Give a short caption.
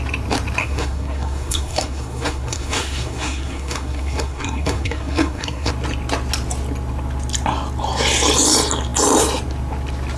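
Close-miked eating of budae-jjigae: wet chewing and biting with many small mouth clicks.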